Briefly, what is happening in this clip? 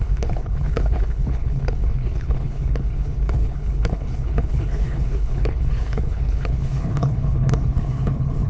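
Steady low rumble of wind and vibration on a moving action camera's microphone as it rides across a bumpy grass course, with the bike rattling over the ground.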